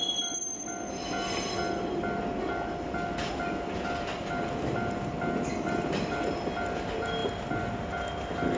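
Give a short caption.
485-series 'Resort Express Yu' carriages moved by a DE10 diesel locomotive rolling slowly past, with steady wheel rumble and clatter. A Japanese level crossing warning bell rings in an even, repeating pulse over the train noise.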